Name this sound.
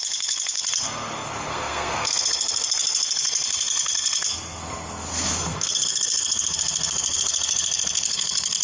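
woodpecker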